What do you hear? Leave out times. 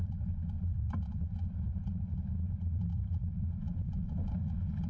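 Steady low rumble of wind and motion noise on a moving camera's microphone, with a few faint clicks.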